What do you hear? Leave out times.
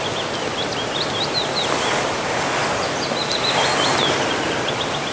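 A small songbird singing two songs, each a quick run of short high notes falling in pitch, faint against outdoor background noise.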